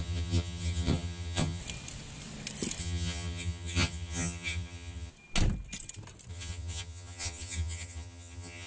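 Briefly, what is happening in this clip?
Scattered clicks and jangling of car keys and handling while getting into a Tata Zest.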